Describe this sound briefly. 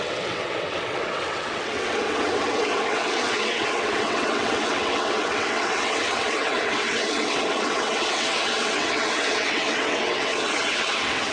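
Military fighter jet flying low.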